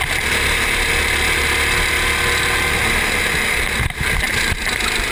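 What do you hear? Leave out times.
Go-kart engine running at speed.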